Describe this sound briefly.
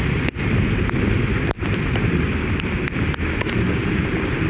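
Thunderstorm downpour: heavy rain and gusting wind making a loud, steady rushing noise, with wind buffeting the microphone.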